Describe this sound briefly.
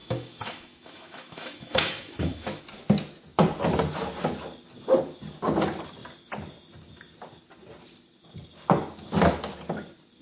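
Vinegar pouring in a steady stream into a plastic tub over a saw blade, filling a rust-removal bath.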